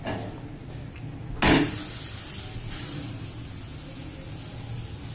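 Rice-flour akki roti laid onto a hot iron tava: a sharp slap about one and a half seconds in, then steady sizzling that slowly fades.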